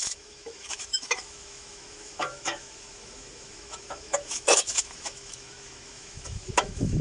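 A brief stick-welding arc crackle at the start, then scattered metal knocks and scrapes as a spirit level is set on a steel checker-plate stair tread and the tread is shifted against its pipe column. A low rumble comes about six and a half seconds in.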